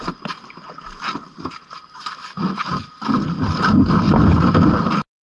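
Irregular clunks, knocks and scrapes of packs and gear being lifted out of a canoe at a rocky landing, growing louder in the second half before the sound cuts off abruptly near the end.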